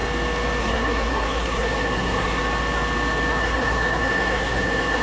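Fire brigade aerial platform truck running, its engine and hydraulics giving a steady, even rumble with a few held whining tones over it as the boom moves.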